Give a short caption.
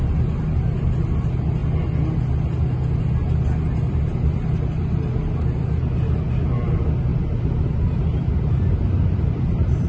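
Steady low rumble of road and engine noise heard from inside a moving vehicle at highway speed.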